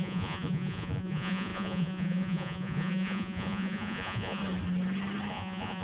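Chevrolet Caravan's engine running, heard from inside the cabin. Its pitch dips and rises several times as the throttle is worked, then holds steady for the last couple of seconds.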